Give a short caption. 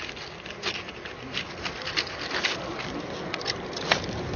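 A knife cutting a morel mushroom off at its stem base and disturbing dry leaf litter: a faint, irregular scatter of crackles and small clicks.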